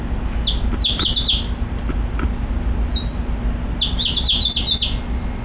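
House finch singing: two short phrases of quick, high notes, about three seconds apart.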